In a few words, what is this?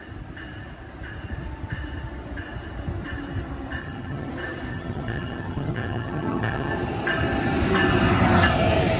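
train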